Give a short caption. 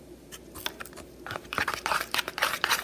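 A white plastic utensil stirring thick shampoo slime in a plastic bowl.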